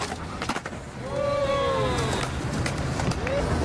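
Skateboard wheels rolling on concrete with a few sharp clacks of the board against the ledge in the first second. About a second in, a drawn-out pitched call glides downward, with a shorter one near the end.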